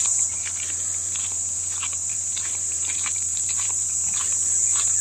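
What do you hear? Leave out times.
A steady high-pitched drone of insects, with footsteps crunching on a gravel path at a walking pace.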